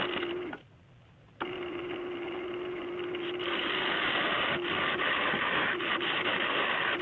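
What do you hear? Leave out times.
Wood lathe spinning a dead-ash bowl blank while a turning tool cuts into it: a dense scraping with a steady hum underneath.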